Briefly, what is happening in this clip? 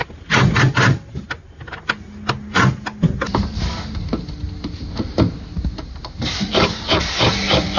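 Metal screws on the rim of a rowing machine's water tank being turned with an L-shaped hand wrench: runs of quick metallic clicks and scraping, coming in several separate bursts.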